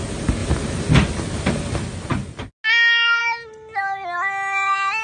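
A noisy hiss with a few soft knocks, then, after a sudden cut, a domestic cat yowling in two long, drawn-out meows held at a steady pitch, the second dipping briefly in the middle.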